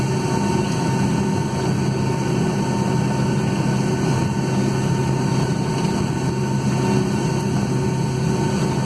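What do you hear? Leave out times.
Steady cabin drone of a Boeing 757-200 taxiing, heard from a seat over the wing: the engines at low taxi power give an even low hum with a faint higher steady tone above it.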